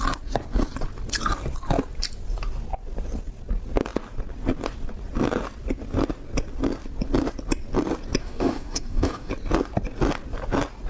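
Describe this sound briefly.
Hard ice cubes coated in matcha powder being bitten and chewed, a quick, irregular run of sharp crunches.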